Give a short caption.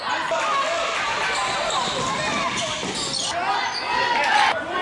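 Basketball game in a gym: a ball bouncing on the court amid a steady din of voices from the crowd and players.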